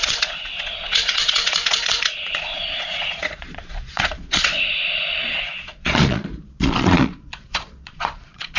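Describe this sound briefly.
Plastic toy guns being handled and triggered.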